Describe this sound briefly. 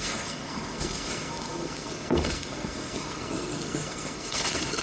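Glass mixing bowl and plastic dough scraper handling shaggy bread dough on a wooden cutting board.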